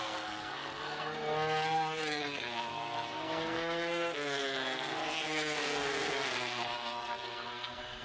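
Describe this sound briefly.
1000 cc MotoGP race bikes at full throttle on track. The engine note climbs in pitch and drops back again and again, like bikes accelerating through the gears, and it rises and fades as several bikes go by in turn.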